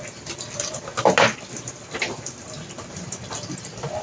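A cylindrical battery cell set down on a wooden workbench: one short knock about one and a half seconds in, with faint handling sounds around it.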